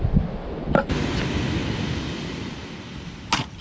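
Two sharp knocks of an axe striking a firewood log, one about a second in and a louder one near the end, over a steady hiss.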